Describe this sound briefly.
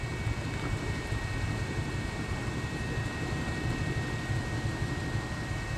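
1975 Toyota Land Cruiser's engine running steadily at low speed as it crawls over rocks.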